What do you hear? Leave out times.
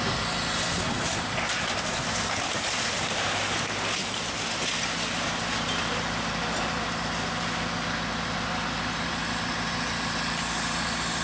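Long-reach demolition excavator's diesel engine running steadily while its grapple tears into a brick building, with repeated crashes and crunching of falling brick and debris.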